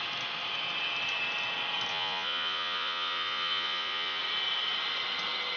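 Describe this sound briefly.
Model Stadler Class 159 locomotive's ESU LokSound decoder playing running sounds through its onboard speakers.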